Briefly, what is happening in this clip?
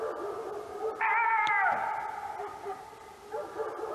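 Canine howling and yelping.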